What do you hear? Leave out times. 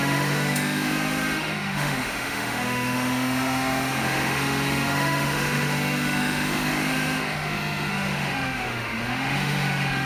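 BMW E30's M50 straight-six engine heard from inside the cabin under hard track driving. It repeatedly rises in revs and drops back with gear changes and braking.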